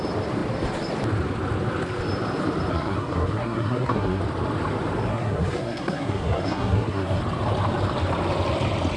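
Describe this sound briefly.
Mountain stream water rushing over and between boulders: a loud, steady rush close to the microphone.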